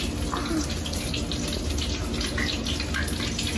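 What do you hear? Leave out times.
Steady sizzling hiss with scattered small crackles and pops: beer-battered smelt frying in hot oil.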